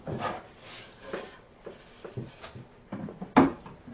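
A board sliding into a narrow slot in a pine tool chest: a scrape of wood on wood and several hollow wooden knocks, the loudest about three and a half seconds in.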